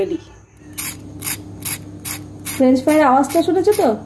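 Fried potato fingers tossed in a steel bowl: a run of quick, sharp rattling clicks lasting under two seconds. A voice follows near the end and is louder than the clicks.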